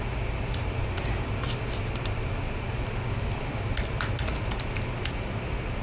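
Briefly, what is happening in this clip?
Computer keyboard typing in irregular bursts of keystrokes, mixed with mouse clicks, over a steady low hum.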